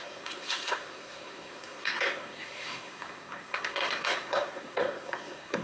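Kitchenware being handled and set down: scattered light knocks and taps, with a quick run of clacks about two-thirds of the way through as a plastic cutting board is laid on the wooden counter and pressed flat.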